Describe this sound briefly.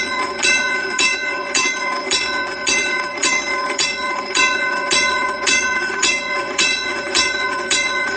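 1950s Western Railroad Supply Company motorized mechanical crossing bell.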